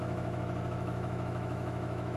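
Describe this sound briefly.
Microwave oven running with a steady hum while heating a bowl of milk to the boil.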